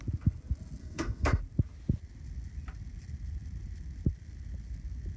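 A quick run of dull knocks and clicks, then a steady low hum with one sharp thump about four seconds in.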